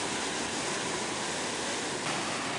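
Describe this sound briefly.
Heavy storm-driven surf: waves crashing over a seawall and surging up the shore in a continuous rush. Wind buffets the microphone.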